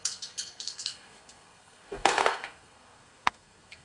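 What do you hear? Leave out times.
Dice rattled in cupped hands.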